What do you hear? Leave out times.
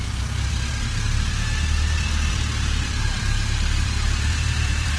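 Diesel engine of a Caterpillar telehandler running steadily as a low rumble while it carries a load.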